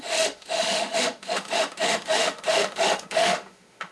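Cordless drill-driver driving a screw through drywall into the wooden backer behind it, the trigger worked in short pulses, two or three a second. It stops about three and a half seconds in.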